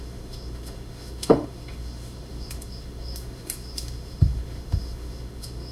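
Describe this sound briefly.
Crickets chirping steadily, a continuous high-pitched trill, with scattered clicks and knocks of cutlery and dishes at the table.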